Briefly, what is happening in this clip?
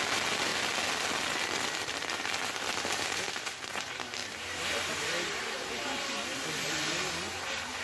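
Fireworks on a pyrotechnic castle tower.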